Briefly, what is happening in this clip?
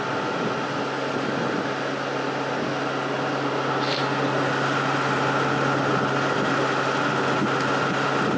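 Steady hum of an idling vehicle engine close by, holding one pitch.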